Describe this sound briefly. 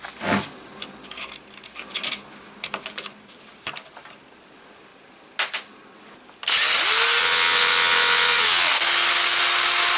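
Small clicks and taps of tools and parts being handled.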